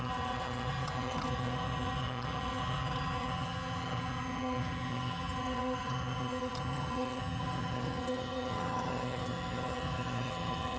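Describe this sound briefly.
A steady hum made of several fixed tones.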